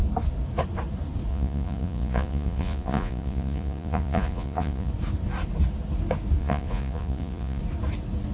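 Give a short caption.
Minced garlic frying in hot oil in a nonstick pan: an irregular crackle of pops and ticks.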